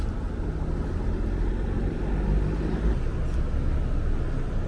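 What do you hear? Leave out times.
City road traffic at an intersection: a steady low rumble of passing vehicles, a bus and cars.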